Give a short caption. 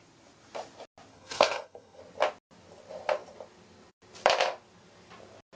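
Bone-shaped dog biscuit knocking and scraping on a wooden floor as a hamster drags it along: irregular small clicks.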